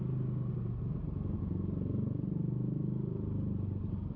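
Yamaha Aerox 155 scooter's single-cylinder four-stroke engine running steadily while ridden, with a low, pulsing exhaust note that dips briefly about a second in and again near the end.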